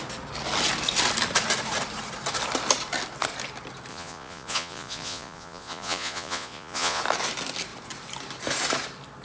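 Styrofoam takeout clamshell box being handled and closed over its paper lining: scattered crinkling, creaking and light taps in several short clusters.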